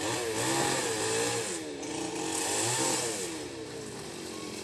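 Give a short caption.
New West 588 two-stroke chainsaw cutting a fallen coconut palm trunk. The engine's pitch repeatedly drops and rises as the chain bites into the wood.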